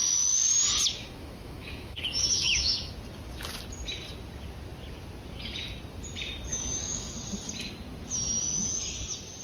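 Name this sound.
owl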